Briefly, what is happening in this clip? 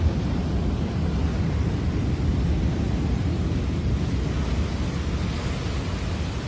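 Steady, loud turbine roar of a C-17 transport aircraft heard inside its cargo bay with the rear ramp open, a deep rumble under a wide hiss.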